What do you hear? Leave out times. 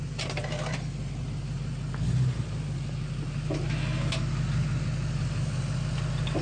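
Tow truck's engine idling steadily, growing louder as it is approached.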